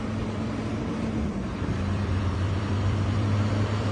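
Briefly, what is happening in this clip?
Diesel engines of semi-trailer trucks driving slowly past, a steady low hum over road noise.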